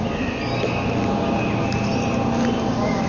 Eremitage, Bayreuth, Deutschland - neues Schloss
Eremitage, neues Schloss - olympus ls-5
Bayern, Deutschland, May 2013